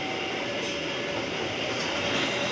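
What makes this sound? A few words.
level crossing alarm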